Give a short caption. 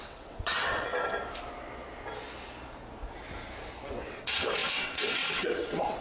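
A lifter straining through heavy lat pulldown reps on a chain-driven machine.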